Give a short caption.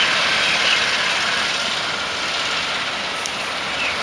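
A small motor vehicle driving past.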